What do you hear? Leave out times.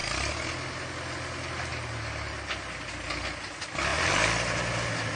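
Old diesel farm tractor working a front-mounted sugarcane grab loader.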